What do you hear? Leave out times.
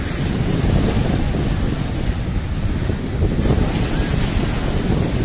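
Rough Black Sea surf breaking and foaming up the shore and around large boulders, rising and easing in repeated surges, with wind rumbling on the microphone.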